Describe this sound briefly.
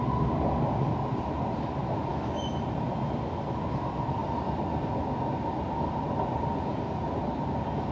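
Siemens C651 metro train running, heard from inside the carriage: a steady rumble of wheels and running gear under a constant high hum.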